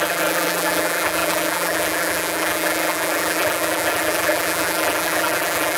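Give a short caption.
Engine of a small wooden passenger boat running at a steady cruising speed, heard from on board: a loud, even drone with a constant pitch.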